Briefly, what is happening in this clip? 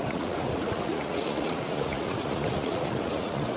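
A shallow river's current flowing and rippling past the bank: a steady, even rush of water.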